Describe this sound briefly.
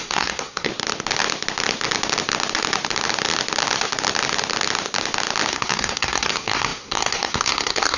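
200 g firework fountain burning, giving off a dense, continuous crackle from its crackling stars, with a few brief lulls.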